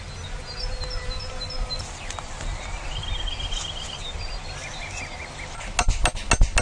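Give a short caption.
Claw hammer driving nails into the light wooden boards of a small stool frame: a run of rapid, loud blows.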